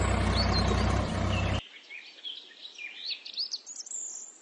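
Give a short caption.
Birds chirping throughout.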